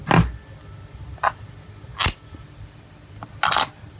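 Sharp clicks of small hard objects knocking on a wooden tabletop while a stone-iron meteorite is tested with a small object: four clicks about a second apart, the first the loudest and the last a quick double knock.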